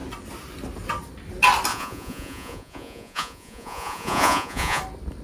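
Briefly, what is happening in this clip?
A small steel trowel scraping and swishing through wet self-levelling floor compound in a few irregular strokes.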